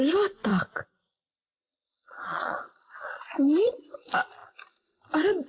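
Speech only: a voice speaking in short, broken phrases with pauses between them, and a breathy, hissing sound about two and a half seconds in.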